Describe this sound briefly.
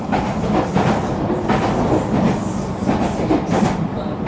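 HO scale model freight train running on the layout: a steady hum with scattered clicks from the wheels on the track.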